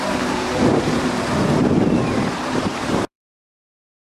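Steady outdoor rush of wind on the microphone mixed with the sound of water. It cuts off abruptly a little after three seconds in.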